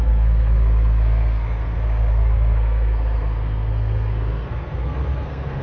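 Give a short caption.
V/Line VLocity diesel multiple unit pulling away from the platform: a steady low diesel engine rumble.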